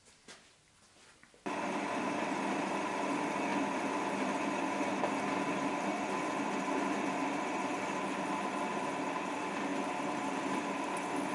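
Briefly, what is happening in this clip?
Two sharp, ringing metal strikes of a hammer on a center punch set against a steel block on an anvil.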